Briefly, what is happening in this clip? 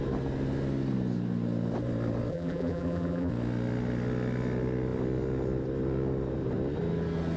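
Yamaha MT-15's single-cylinder engine running through an aftermarket Akrapovic exhaust, loud and steady.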